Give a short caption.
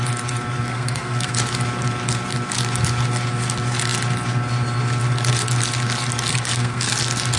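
Plastic courier mailer bag crinkling as it is handled and cut open with scissors.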